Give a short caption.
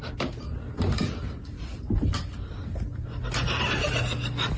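A cat moving about on top of a wooden dresser, with several light knocks and thumps over a steady low room hum.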